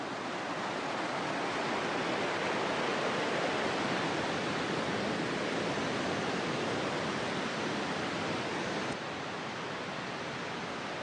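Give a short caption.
Steady rush of a fast-flowing river running over rocks in rapids.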